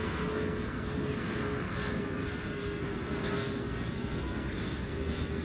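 Steady open-air background noise with a faint distant drone that slowly drops in pitch.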